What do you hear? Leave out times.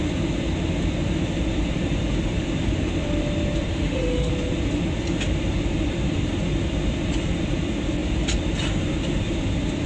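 Steady low roar of an airliner's cabin noise, jet engines and airflow heard from inside the cabin.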